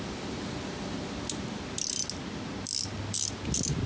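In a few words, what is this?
ratchet wrench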